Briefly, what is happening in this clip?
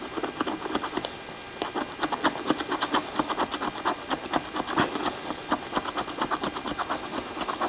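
A scratch-off lottery ticket being scratched: faint, quick, irregular scraping strokes as the coating is rubbed off.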